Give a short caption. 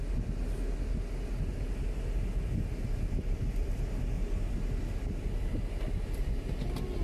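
Steady low rumble of a car's engine and tyres heard from inside the cabin while it drives slowly.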